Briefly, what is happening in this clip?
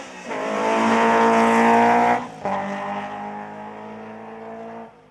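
Several rally cars driven hard on special stages, engines revving at high throttle with the pitch climbing and dropping through gear changes and passes.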